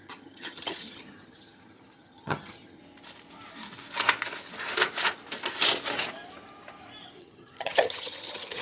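Packing paper rustling and crinkling, with light knocks and clatter as a metal wire rack and a packing insert are lifted out of a multicooker's inner pot; a denser, louder rustle comes near the end.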